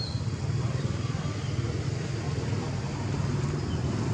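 A steady low rumble, even in level throughout, with a brief faint high chirp about a quarter of a second in.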